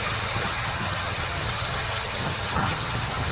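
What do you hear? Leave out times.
Water poured from a metal bowl into a hot wok of chicken in soy sauce, hissing steadily as it hits the pan.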